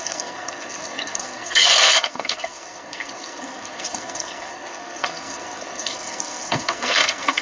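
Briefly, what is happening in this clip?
Washing up at a kitchen sink: dishes and cutlery clink and clatter in sharp, scattered knocks.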